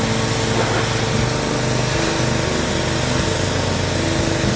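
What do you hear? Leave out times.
Gas pressure washer's small Honda engine running steadily, with the hiss of the wand's wide fan spray hitting patio-chair sling fabric.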